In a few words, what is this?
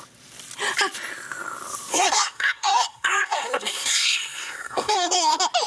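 baby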